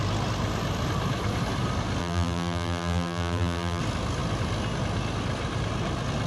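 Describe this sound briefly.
Combine harvester's diesel engine and threshing machinery running steadily as it harvests maize, an even, unbroken hum.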